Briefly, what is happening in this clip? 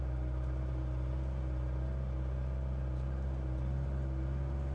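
Diesel engine of a JCB backhoe loader running steadily.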